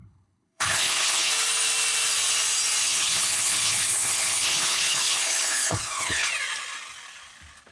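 Corded circular saw starting about a second in and cutting through timber overhead for about five seconds, then switched off, its blade spinning down with a falling whine that fades away.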